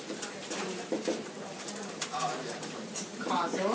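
Low, soft voices in a small room, with a few light clicks about a second in and a short sound that rises and falls in pitch near the end.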